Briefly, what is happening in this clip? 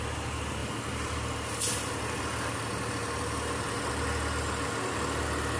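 Passenger train rolling slowly out of a station, heard from an open coach door: a steady rumble of wheels and running gear with a low pulsing hum.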